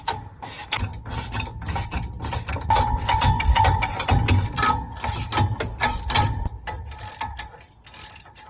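Ratcheting wrench clicking as it tightens the nuts clamping a disc harrow to an ATV/UTV implement bar, about three clicks a second, with a short pause near the end.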